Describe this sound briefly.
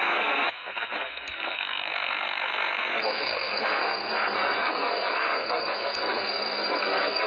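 Receiver audio from a CB radio channel on 27.100 MHz FM.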